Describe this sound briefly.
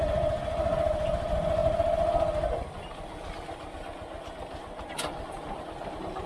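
Motorcycle engine running.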